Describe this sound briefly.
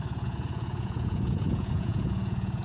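John Deere tractor's diesel engine running steadily at a low, even pulse while it powers the hydraulic crane lifting a load.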